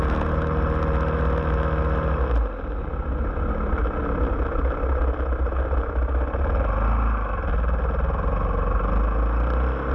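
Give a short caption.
Engine of a small vehicle running under way.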